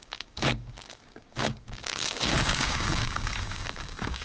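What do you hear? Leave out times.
Hands kneading, folding and squeezing a glossy slime flecked with gold bits, giving loud, irregular crackling and popping in quick bursts.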